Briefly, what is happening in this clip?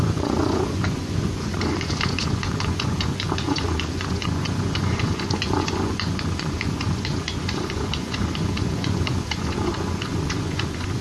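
Kitten purring steadily while it suckles on a fluffy bath rug as if nursing.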